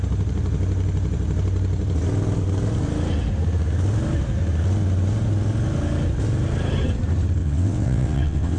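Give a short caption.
Can-Am XMR ATV's V-twin engine running up close at trail speed, its note rising and falling several times as the throttle is worked.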